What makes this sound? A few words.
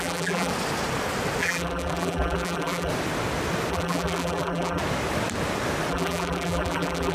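spoon and pot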